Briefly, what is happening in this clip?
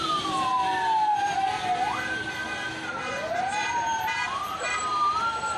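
Several vehicle sirens sounding at once, overlapping wails that sweep up quickly and fall away slowly.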